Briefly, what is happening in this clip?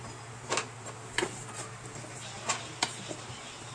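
A kitchen knife cutting a potato into cubes on a wooden cutting board: faint, irregular taps and clicks, about seven or eight in all, over quiet room tone.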